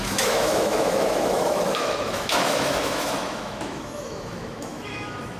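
Skateboard wheels rolling loudly over a hard floor, cut by one sharp impact about two and a half seconds in, then a lower rumble.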